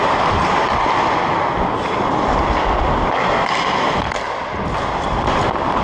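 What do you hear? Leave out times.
Hockey skate blades scraping and gliding on the ice in swelling strokes. Sharp clicks of sticks and puck are scattered throughout.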